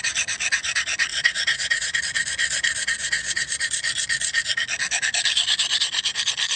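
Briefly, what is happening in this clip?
Steel knife blade rasping back and forth in quick, even strokes across the coarse side of a wet whetstone, grinding metal off to take nicks out of the edge.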